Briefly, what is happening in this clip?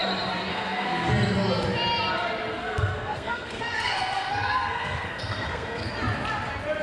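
A volleyball being struck and bouncing on a hardwood gym floor during rallies, amid many voices of players and spectators calling out throughout, in a large gym hall.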